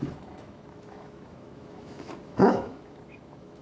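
A basset hound gives one short bark about two and a half seconds in.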